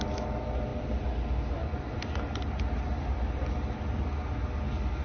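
Model trains running on the layout track: a steady low rumble, with a few sharp clicks near the start and a short run of clicks about two seconds in.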